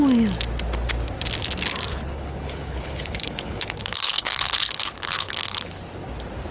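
Pearls clicking and clattering against each other and the mussel shell as handfuls are set down, densest from about four to six seconds in. A short falling vocal sound at the very start.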